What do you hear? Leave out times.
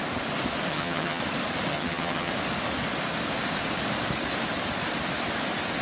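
Steady rush of a rain-swollen stream pouring over a low concrete weir.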